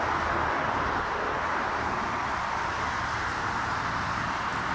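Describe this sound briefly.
Boeing 767-300ER jet engines at takeoff thrust as the airliner lifts off and climbs out, a steady rushing jet noise.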